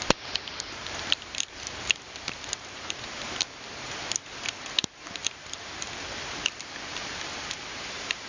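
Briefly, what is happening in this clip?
Steady rain falling.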